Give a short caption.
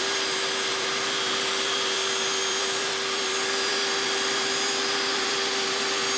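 Table saw running steadily with a 3/8-inch dado stack, the spinning blades being raised slowly up through a luan throat-plate blank to cut their own zero-clearance opening. A constant motor hum over the hiss of the blades.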